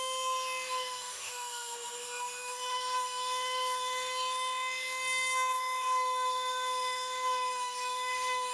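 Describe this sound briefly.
High-speed power tool running with a steady whine.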